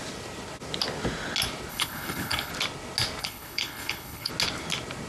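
Brayer rolling green acrylic paint across a puzzle-piece gel printing plate, with a dozen or so sharp, irregularly spaced light clicks and taps.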